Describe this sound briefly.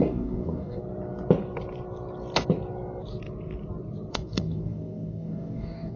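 Footsteps on a construction site, with scattered sharp crunches and clicks over a steady low hum.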